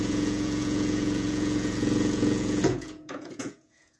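JUITA industrial sewing machine running steadily at speed, stitching a fabric strip onto a patchwork block, then stopping about three seconds in. A few short clicks and rustles follow as the work is pulled from under the foot.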